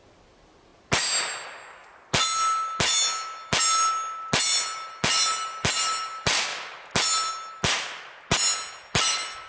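Ruger Charger .22 LR semi-automatic pistol firing about sixteen shots, the first alone about half a second in, then a steady string of roughly one and a half shots a second that quickens near the end. Each shot is followed by a ringing metallic clang, the sound of hits on a steel target.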